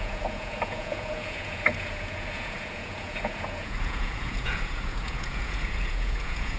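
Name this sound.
fish splash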